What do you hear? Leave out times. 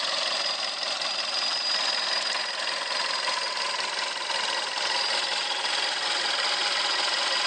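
Volkswagen 1.4 TSI 122 hp petrol engine idling fully warm with a metallic ticking and knocking like a pneumatic hammer, not very loud. The owner takes the noise to come from the timing system area.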